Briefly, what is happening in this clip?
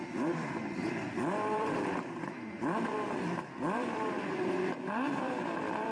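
Speedway sidecar engines revving in short repeated bursts, each rising and falling.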